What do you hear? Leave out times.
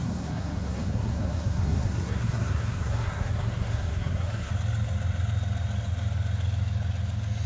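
Freight train of covered hopper cars rolling past.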